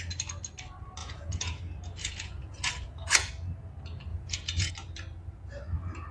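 Light metal clicks and clinks of motorcycle clutch plates being fitted onto the clutch hub of a Hero Splendor engine, coming in uneven runs, over a steady low hum.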